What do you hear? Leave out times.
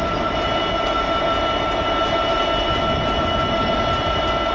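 Class 66 diesel-electric locomotive idling, its EMD two-stroke V12 running steadily with a constant high whine over a low rumble.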